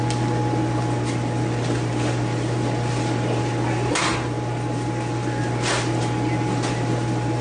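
Steady hum and hiss of running aquarium equipment: sponge filters, air pumps and bubbling tanks. Over it come a few short rustles and knocks of plastic fish bags and a cardboard shipping box being handled, the loudest about three and a half seconds in and another about five and a half seconds in.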